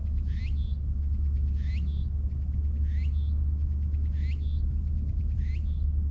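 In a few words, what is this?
animal call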